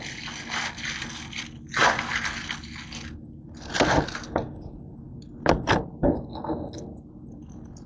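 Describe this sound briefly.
Plastic instant ramen packets being handled, crinkling in several bursts.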